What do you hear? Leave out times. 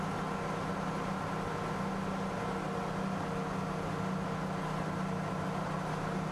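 Seagrave fire engine's Detroit Diesel 6-71 two-stroke inline-six diesel pulling along the road, heard from inside the cab. The engine pitch climbs slowly.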